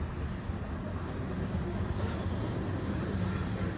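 Freight cars of a long mixed freight train rolling past, a steady rumble of steel wheels on the rails.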